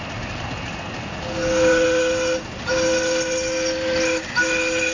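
Steam whistle of a ride-on live-steam miniature locomotive blowing three blasts, a chord of two or more notes, starting about one and a half seconds in; the third blast is still sounding at the end.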